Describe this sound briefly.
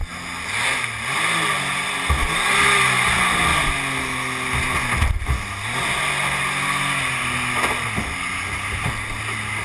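Mini jet boat's engine running at speed, its pitch rising and falling as the throttle changes, over the rush of water and wind.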